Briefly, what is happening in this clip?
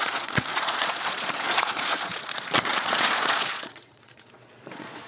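A bundle of empty trading card pack wrappers being crushed and crumpled by hand.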